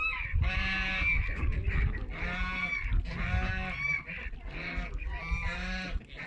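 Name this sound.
waterfowl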